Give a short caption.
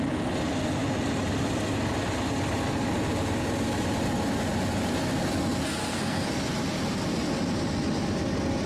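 Union Pacific diesel-hauled coal train approaching and passing.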